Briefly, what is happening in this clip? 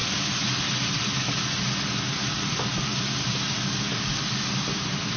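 Salmon pieces sizzling steadily as they sauté with ginger in a stainless steel saucepan, briefly stirred with a wooden spatula, over a steady low hum.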